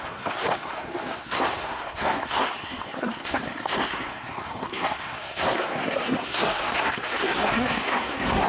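Splashing and sloshing in shallow water, with a sharp splash roughly once a second.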